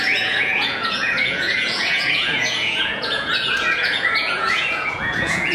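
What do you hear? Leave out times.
White-rumped shama (murai batu) singing a long, unbroken, varied stream of quick whistles and chattering notes.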